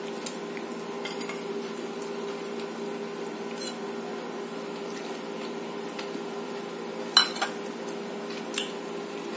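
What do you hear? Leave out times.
A steady electrical hum throughout, with a few sharp clinks of stainless-steel plates and bowls as people eat.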